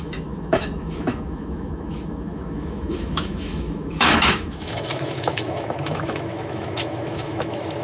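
Kitchen handling sounds: scattered light clicks and clinks of dishes and utensils, with one loud clatter about four seconds in.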